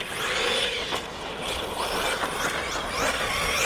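An ARRMA Kraton 6S RC basher running on dirt. Its brushless motor whines up and down with the throttle over tyre and ground noise, and it revs up sharply near the end.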